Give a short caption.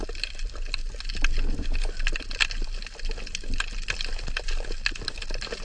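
Underwater sound heard through a camera on a speargun: faint crackling and clicking over a low water hiss.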